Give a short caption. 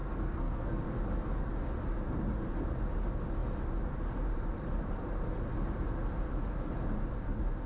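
Steady road and tyre noise heard from inside a car's cabin at freeway speed, a low rumble with little change in level.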